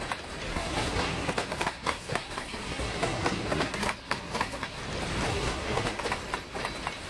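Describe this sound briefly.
Covered hopper cars of a freight grain train rolling past: a steady rumble of steel wheels on rail, broken by repeated clicks and knocks as the wheels cross the rail joints.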